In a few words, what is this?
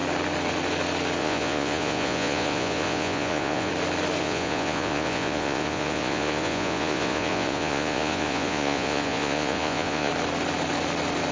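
gyroplane engine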